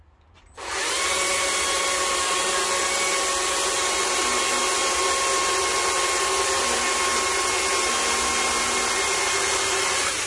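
Stihl MSA 140 C battery chainsaw with a 12-inch carving bar and .043-gauge chain cutting into western red cedar. It starts suddenly about half a second in and runs at a steady full speed with an even whine, then winds down just before the end.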